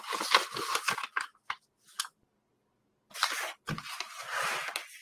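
Origami paper being handled and folded: crisp rustling and crinkling with sharp little clicks as the sheet is creased, broken by about a second of dead silence midway before the rustling resumes.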